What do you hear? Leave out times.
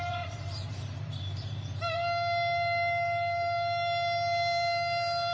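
Henschel diesel locomotive sounding its horn as it approaches and passes.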